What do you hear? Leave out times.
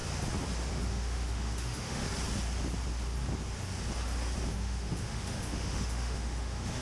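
Wind buffeting the microphone in heavy low gusts, over the rush of water and engine noise of a tour boat under way on open water.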